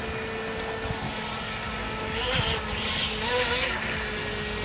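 Small electric motor of a radio-controlled speedboat whining at a steady pitch, the pitch wavering twice around the middle as the boat turns, with bursts of hissing spray at the same time.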